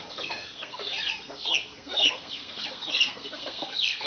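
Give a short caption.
Free-range domestic chickens calling: a steady stream of quick, high peeping chirps.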